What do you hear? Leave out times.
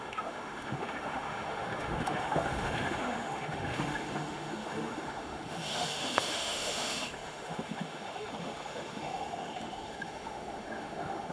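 A scuba diver breathing through a regulator, heard faint and muffled through an underwater camera housing.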